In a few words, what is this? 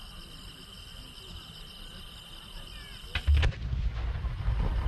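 firework launch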